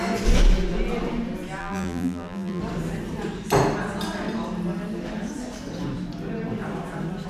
Bergmannstr., Werderscher Kirchhof, Berlin - inside cafe ambience
Sunday afternoon at Cafe Strauss, ambience inside cafe. The atmosphere within the cafe is quite special, it's located within the cemetery building, reminding on a chapel.
(Sony PCM D50, Primo EM172)